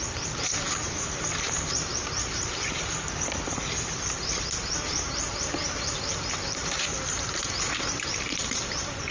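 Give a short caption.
Forest ambience with insects chirping in a fast, even, high-pitched pulsing, broken by occasional sharp clicks.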